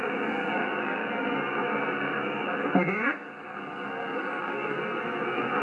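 Icom IC-756PRO II shortwave receiver on the 20 m band in upper sideband: a steady hiss of band noise with faint, jumbled voices of other stations. About two and a half seconds in, a whistling tone sweeps quickly downward, then the noise drops and slowly swells back.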